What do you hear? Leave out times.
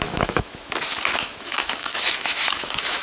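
Handling noise: scattered clicks and knocks as small plastic safety lights are handled and pressed.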